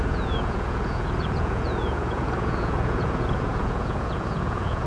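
Boeing 787 Dreamliner's two turbofan engines heard from the ground during its display turn: a steady, deep rumbling roar.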